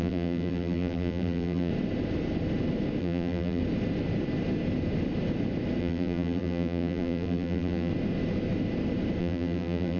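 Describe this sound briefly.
Bell 407 helicopter in cruise flight, heard from inside the cockpit: a loud, steady drone of its rotor and single turboshaft engine, with a thin, steady high whine over it.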